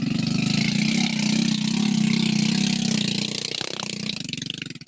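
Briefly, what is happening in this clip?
A small motorcycle engine runs under the weight of a heavy load of corn sacks on a dirt farm track.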